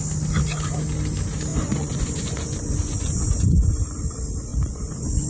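Outdoor ambience: a steady high-pitched insect chorus, with low wind rumble on the microphone and a strong gust about three and a half seconds in.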